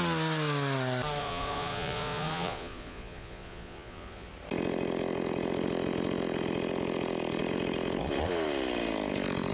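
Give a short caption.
Stihl chainsaw cutting through the trunk of a dead coconut palm.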